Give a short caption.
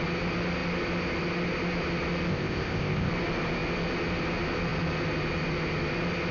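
A quadcopter's electric motors and propellers whining steadily, recorded close up by the drone's onboard camera mic, with small shifts in pitch as the throttle changes.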